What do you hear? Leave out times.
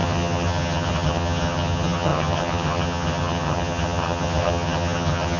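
Paddle steamer under way on the river.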